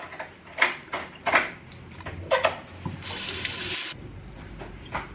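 Kitchen work sounds: a few sharp clacks, then a tap running briefly, turned on and off in about a second, near the middle.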